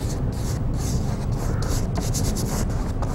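Paintbrush rubbing across stretched canvas in short, irregular strokes, about two a second, laying on oil paint thinned with medium to a runny consistency.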